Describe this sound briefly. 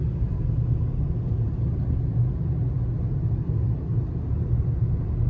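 Car driving slowly, heard from inside the cabin.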